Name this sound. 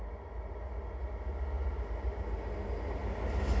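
train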